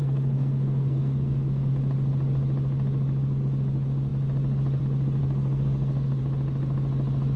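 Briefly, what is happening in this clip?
Helicopter in flight heard from inside the cabin: a loud, steady drone of engine and rotors with a strong, unchanging low hum.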